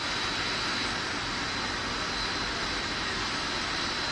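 Corn puff snack extrusion line machinery running: a loud, steady mechanical din with a thin, steady high whine over it.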